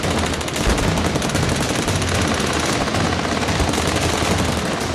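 Popcorn kernels popping in a buttered frying pan: a dense, rapid crackle of many small pops that keeps up at an even pace.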